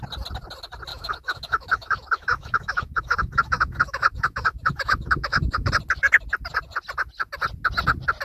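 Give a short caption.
Chukar partridge calling.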